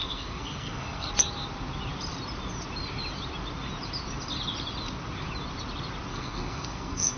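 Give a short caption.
Small birds singing and chirping over a faint steady hiss of open-air background.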